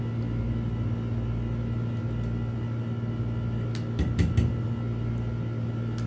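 Steady low electrical hum, with a quick run of three or four sharp metallic clicks about four seconds in as small metal parts are handled on a boiler heater element's terminal studs.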